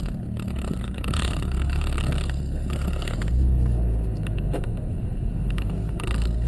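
Porsche 718's 4.0-litre flat-six engine running with a low, steady rumble as the car creeps along at low speed, heard from inside the cabin; it swells briefly about three and a half seconds in. A short squeak comes near the end.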